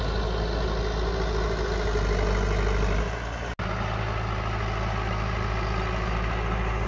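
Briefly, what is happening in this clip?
Heavy diesel engine of earthmoving machinery running steadily, a continuous low drone.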